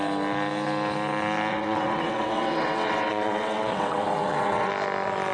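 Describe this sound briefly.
Large-scale RC biplane (Mamba 120 with a GP-123 engine) in flight, its engine and propeller making a steady drone.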